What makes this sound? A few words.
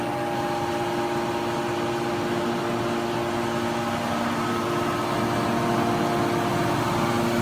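hydraulic pump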